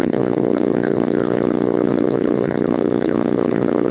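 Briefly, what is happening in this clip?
Steady electrical buzz with many overtones from VHS tape playback frozen on a paused frame. It cuts in abruptly a moment in and holds unchanged, with a slight regular pulsing.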